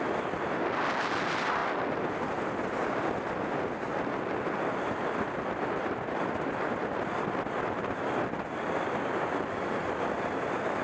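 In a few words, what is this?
wind noise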